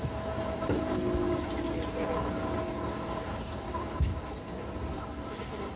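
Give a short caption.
Steady low hum inside a parked airliner's cabin.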